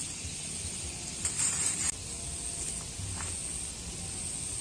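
Outdoor forest ambience: a steady high-pitched insect hiss, with a few brief rustles. The longest rustle comes about a second in and lasts under a second.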